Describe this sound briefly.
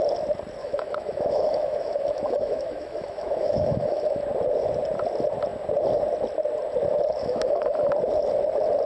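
Underwater ambience recorded through a submerged camera.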